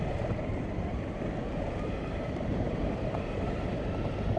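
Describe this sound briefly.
Single-cylinder dual-sport motorcycle engine running steadily at low speed while being ridden over a rough, rocky dirt track, with continual rattling and jolting from the bike bouncing over loose rock, heard from a helmet-mounted camera.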